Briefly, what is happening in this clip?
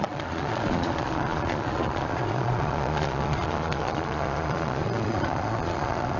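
Heavy machinery engine running steadily, its pitch repeatedly sagging and climbing again as it comes under load.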